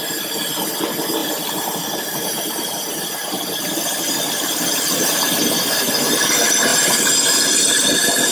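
Kitson and Chance Brothers 55 mm kerosene vapour mantle burner running under pressure, a faint steady hiss that grows a little louder in the second half.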